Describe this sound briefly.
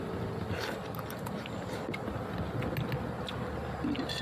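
Scattered light clicks and taps of a meal being eaten from a plastic plate with a spoon on it.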